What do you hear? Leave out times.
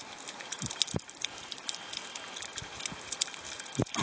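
Underwater crackle on a coral reef: a dense, continuous patter of tiny clicks and pops, with a few low thumps scattered through.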